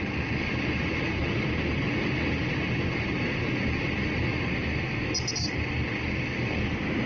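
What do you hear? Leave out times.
Steady wind rush and running noise from a vehicle moving along a road, with a few small clicks along the way.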